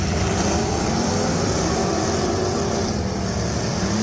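Demolition derby cars' engines running and revving together, a loud steady drone whose pitch wavers up and down.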